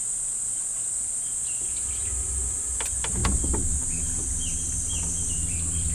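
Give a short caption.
Steady high-pitched insect drone.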